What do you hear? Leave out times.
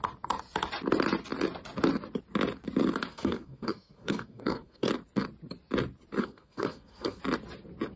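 Chalk being crunched close to the microphone: a dense, irregular run of sharp crunches and crackles.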